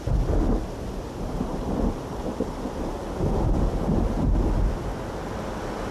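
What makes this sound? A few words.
car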